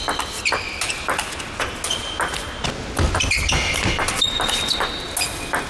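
Table tennis ball clicking off bats and table in quick exchanges, with short rubber-soled shoe squeaks on the court floor and a low thud about three seconds in.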